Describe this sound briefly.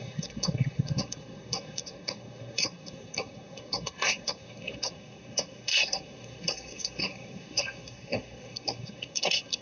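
Chronometer pocket watch with an Earnshaw-type spring detent escapement ticking steadily, a quick even run of light ticks.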